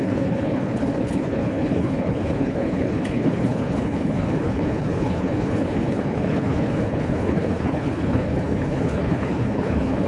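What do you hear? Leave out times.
Airliner cabin noise on the approach to landing, heard from inside the cabin: a steady rumble of jet engines and airflow.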